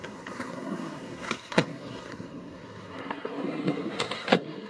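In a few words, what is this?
skateboard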